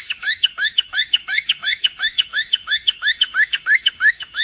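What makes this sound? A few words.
birds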